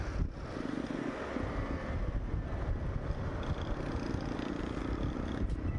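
Motorcycle riding at road speed: the engine runs steadily under heavy wind buffeting on the microphone.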